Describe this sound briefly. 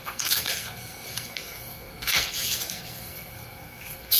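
Notebook pages turned by hand one after another: an irregular string of short paper rustles and sharp page flaps, the glued-in worksheet sheets crinkling as they turn.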